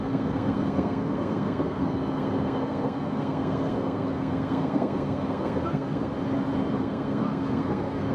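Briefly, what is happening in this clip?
A JR East Jōban Line train running steadily at speed, heard from inside the carriage: the even rumble of wheels on rail under a constant low hum and a faint high whine.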